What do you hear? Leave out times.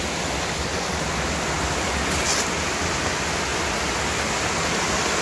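Spring-fed creek rushing and splashing over rock ledges just above the lip of a waterfall.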